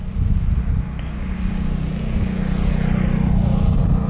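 Engine drone of a motor vehicle, growing gradually louder as it approaches, over a low, uneven rumble.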